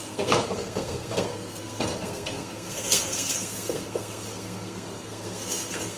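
A wok being tilted and swirled on a gas burner's cast-iron grate, giving irregular metal knocks and scrapes, over the steady hum of a kitchen range-hood exhaust fan.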